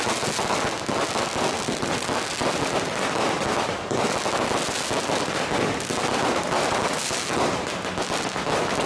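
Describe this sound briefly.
Firecrackers and fireworks going off without pause: a dense, rapid crackle of bangs from firecrackers burning on the street, with aerial fireworks bursting overhead.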